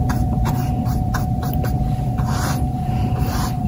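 Paintbrush bristles working acrylic paint onto a canvas: faint scratchy strokes and light ticks, with a few longer brushing strokes, over a steady faint hum.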